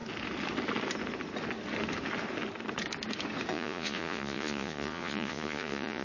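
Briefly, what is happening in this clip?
Mountain bike riding fast down a dirt and loose-gravel trail: steady tyre noise on the ground with frequent sharp clicks and rattles from the bike.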